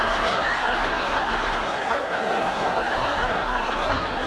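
Studio audience laughing, a sustained wave of laughter that dies down at the end.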